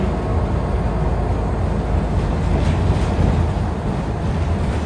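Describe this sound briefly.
City transit bus in motion, heard from inside the cabin: a steady low engine and road rumble.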